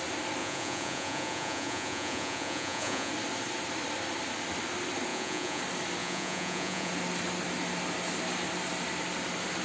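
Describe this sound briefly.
Yufka bakery machinery running steadily: a constant rushing noise with a low hum underneath, and a few sharp clicks.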